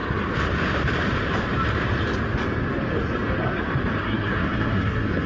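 Footsteps on a paved street, about two steps a second, over a steady low rumble of outdoor city noise.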